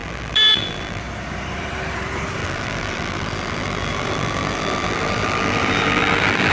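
Road traffic approaching: a motorcycle and a truck drawing near, their engine and tyre noise growing steadily louder toward the end. Under a second in, a short, sharp beep stands out as the loudest sound.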